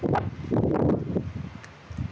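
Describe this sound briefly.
Strong wind buffeting a phone's microphone.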